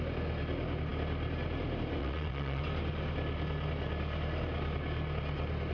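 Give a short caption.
Massey Ferguson 590 tractor's four-cylinder Perkins diesel engine running steadily while the tractor drives along, loud because the cab has no windows.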